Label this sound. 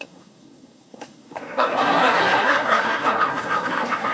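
audience laughter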